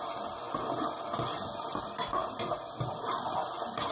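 Chopped onion and garlic sizzling in a little oil in a frying pan while being stirred, with irregular clicks and knocks of the spatula against the pan.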